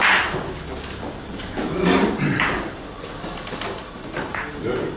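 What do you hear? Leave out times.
A handful of sharp clacks and knocks at uneven intervals.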